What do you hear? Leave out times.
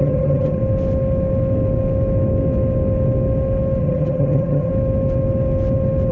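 Long-range 7-inch FPV quadcopter's motors and propellers whining at a steady cruise pitch, heard from a GoPro riding on the drone, over a steady low rush.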